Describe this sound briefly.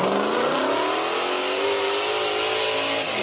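Mud-bog trucks' engines revving as they plow through a mud pit, the engine note climbing and falling as the throttle is worked, over a steady rush of noise.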